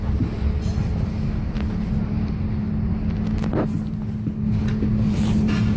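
Interior noise of a double-deck regional train coach: a steady low rumble with a constant hum, and a sharp click just under three and a half seconds in.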